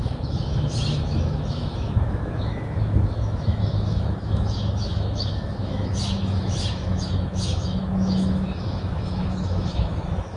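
Small birds chirping repeatedly in quick, scattered bursts, over a low steady hum.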